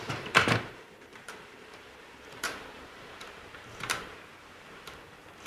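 Black desk telephone being handled and dialled: a few separate clicks and knocks a second or two apart, the loudest about half a second in, with a faint steady tone coming in near the end.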